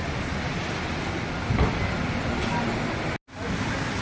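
Rain and city street traffic: an even hiss over a low rumble of passing vehicles, with one sharp knock about two seconds in. The sound drops out completely for a moment shortly before the end.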